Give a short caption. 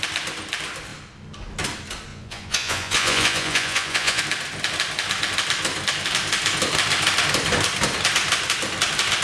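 Fast typing on a 1922 Remington No. 11 manual typewriter: a rapid, continuous clatter of typebars striking the platen.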